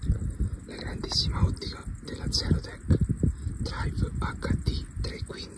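Low, whispered speech in short broken bursts, with a low rumble underneath.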